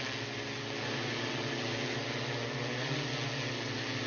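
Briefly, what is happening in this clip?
Six-rotor agricultural spray drone flying overhead.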